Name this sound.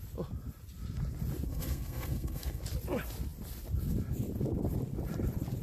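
predator call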